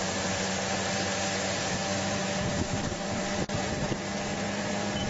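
A motorboat's engine running steadily at speed, with a constant low hum under heavy wind and water rush on the microphone. The sound cuts out for an instant about halfway through.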